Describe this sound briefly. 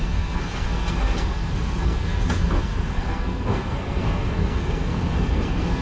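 Passenger train coach rolling along the track: a steady low rumble with scattered wheel clicks.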